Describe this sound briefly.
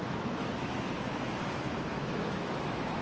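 Strong wind buffeting the microphone: a loud, steady rumbling rush.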